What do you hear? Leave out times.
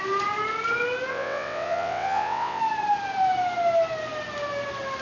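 A siren wailing, not very loud. It sounds a little like a tornado siren but is too quiet to be one.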